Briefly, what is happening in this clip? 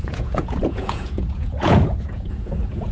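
Small open boat on the water, with a steady low rumble of water and wind and frequent short knocks and clicks as a hook and line are handled.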